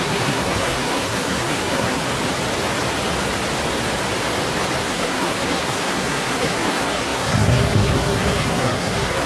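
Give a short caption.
Heavy rain falling steadily on window glass.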